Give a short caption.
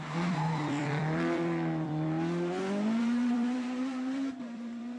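Rally car engines at full throttle on a tarmac stage, the revs climbing through upshifts and dropping sharply on downshifts into corners. There are several cars in turn.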